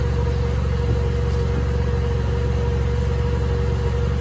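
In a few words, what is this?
air pump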